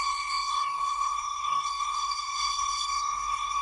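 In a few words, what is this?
siren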